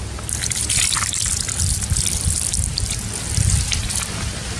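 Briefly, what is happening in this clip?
Water trickling and dripping onto plucked raw quail in a wicker basket as they are rinsed by hand.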